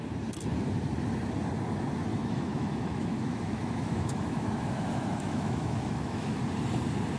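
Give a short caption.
Steady low roar of rough sea surf breaking on the beach, even in level throughout.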